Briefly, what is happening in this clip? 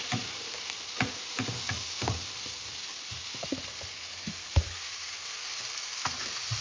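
Diced meat, tomato and onion sizzling in a stainless steel frying pan as they are stirred with a black spatula, which scrapes and knocks against the pan at irregular moments.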